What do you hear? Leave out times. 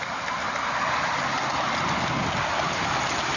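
An air-smoothed Bulleid Pacific steam locomotive running close by.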